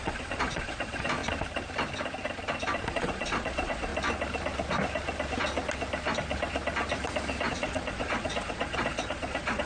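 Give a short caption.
Small model Stirling engines running, their mechanisms making a faint, rapid, even ticking.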